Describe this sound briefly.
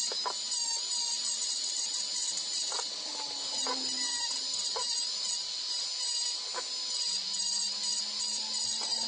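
A cordless drill runs in a few short bursts, boring holes through thin plywood.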